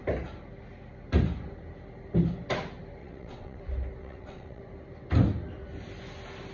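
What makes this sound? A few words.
knocking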